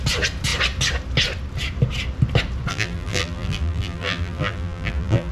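Thick, wet fritter batter with chopped oysters squelching as a hand squeezes and mixes it in a plastic bowl: irregular squishes, a few a second.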